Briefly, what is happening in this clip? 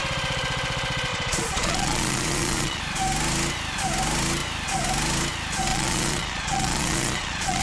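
Briggs & Stratton petrol engine driving a pressure-washer pump at high revs with the lance spraying.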